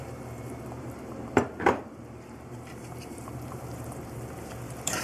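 Vegetable soup simmering at a gentle bubble in a large stainless steel pot. A metal spoon knocks sharply against the pot twice about a second in, and clatters against it again near the end.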